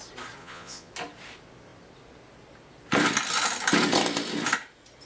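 Mantis tiller's two-stroke engine being pull-started after a carburetor replacement: about three seconds in, the rope is pulled and the engine fires in two surges for under two seconds, then stops.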